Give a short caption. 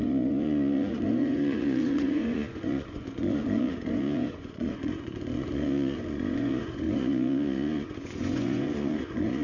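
KTM 300 two-stroke dirt bike engine revving up and down in quick, repeated throttle bursts.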